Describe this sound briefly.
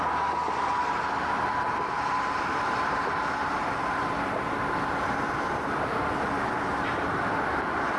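Steady noise of road traffic passing.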